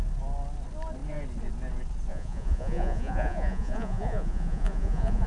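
An open safari vehicle driving on a bush track, its engine and movement making a steady low rumble.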